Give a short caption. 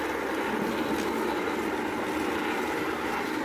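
Steady running noise of a rail trolley moving along the railway track, with a continuous rumble and rattle of wheels on the rails.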